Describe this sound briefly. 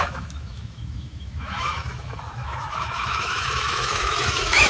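Wltoys A959-B electric RC buggy driving on concrete.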